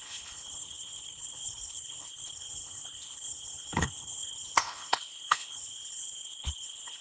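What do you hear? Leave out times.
Forest insects chirring steadily in a high, continuous chorus.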